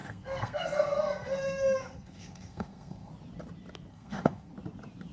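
A rooster crows once, about half a second in, in a call lasting about a second and a half. A single sharp knock follows near the end.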